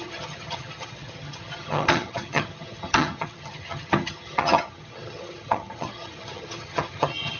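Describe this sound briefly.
Chef's knife chopping soft, oven-roasted, skinned bell pepper on a plastic cutting board.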